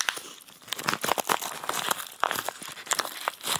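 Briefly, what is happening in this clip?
Paper mailing envelope being torn open by hand and crumpled, in bursts of tearing and crinkling with short pauses between them.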